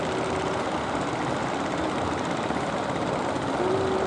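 Steady drone of a wooden fishing boat's motor under the even rush of surf and wind. A few faint short tones are mixed in.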